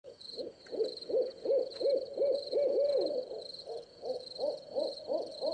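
An owl hooting in a rapid run of short notes, about three a second, each note rising and falling in pitch, over a high steady chirring of night insects.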